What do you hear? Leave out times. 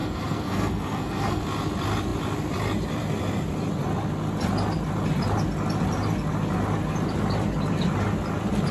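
Preet 6049 tractor's diesel engine running steadily under load while it drives a Massey Ferguson 1840 small square baler picking up straw.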